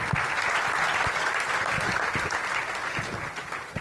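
Audience applauding faintly, the scattered claps fading away near the end.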